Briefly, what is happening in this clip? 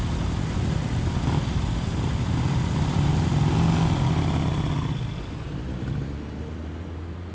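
Motor vehicle engine sound.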